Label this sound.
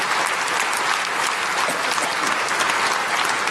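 applause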